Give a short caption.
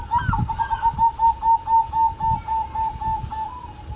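Zebra dove (perkutut) cooing.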